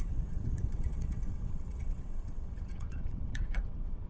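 Deep-sea trolling reel paying out line as the lead weight is lowered, giving a few scattered light clicks over a low steady rumble.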